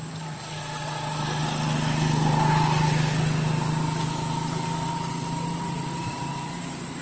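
A motor vehicle's engine going by: a steady hum that swells to its loudest about two and a half seconds in and then slowly fades.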